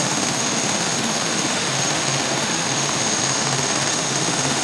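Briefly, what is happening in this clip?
Sikorsky VH-60N presidential helicopter running on the ground with its rotor turning: a steady, even engine noise with a high whine held on one pitch.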